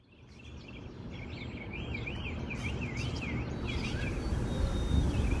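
Outdoor ambience fading in from silence: a bird sings a run of quick repeated swooping notes, about three a second, over a low rumble that grows louder.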